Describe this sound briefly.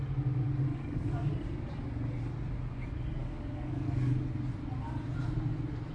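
Busy city street: a motor vehicle's engine running with a steady low hum, and voices of people talking nearby.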